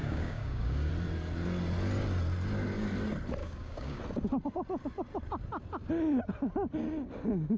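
Motorcycle engine running steadily, then from about four seconds in revved up and down in quick succession, several rises and falls a second.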